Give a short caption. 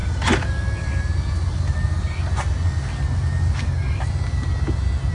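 PowerFold third-row seats of a 2016 Ford Explorer Platinum folding themselves flat under electric power.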